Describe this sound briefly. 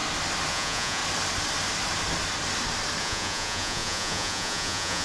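Strands of chickpea-flour sev (omapodi) dough deep-frying in a steel kadai of hot oil: a steady sizzle.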